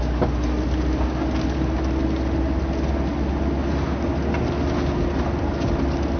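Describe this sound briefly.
Cabin noise of a 2020 Kia 4x4 driving on a rocky gravel road: a steady engine drone and tyre rumble, with clicks and rattles from stones.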